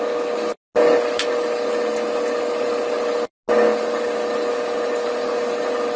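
A machine running with a steady hum at a constant pitch. It is broken twice by short gaps of silence, about a second and about three and a half seconds in, with one sharp tick just under one and a half seconds in.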